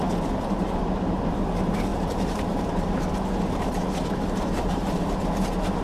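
Steady low rumble of a parked truck idling, heard from inside the cab, with faint light ticks and crackles over it.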